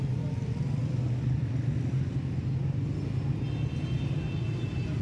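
Street traffic noise: a steady low engine hum from motor vehicles running nearby, with a faint high-pitched tone near the end.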